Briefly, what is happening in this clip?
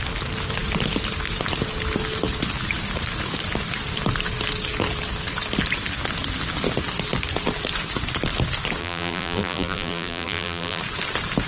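Rain falling into a shallow puddle on a leaf-covered path: a steady hiss of rain with many separate drops splashing sharply into the water at irregular moments.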